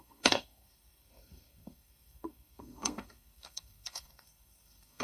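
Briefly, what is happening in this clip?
Metal parts of an antique seed planter's drive shaft being handled and fitted together: irregular clinks, clicks and knocks, with short scraping and rubbing as a bevel gear, spring, collar and lever slide onto and turn on the steel shaft.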